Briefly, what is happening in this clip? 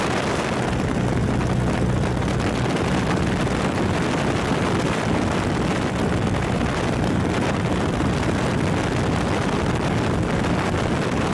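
Wind rushing through the open door and window of a small high-wing light aircraft in flight, over the steady drone of its piston engine.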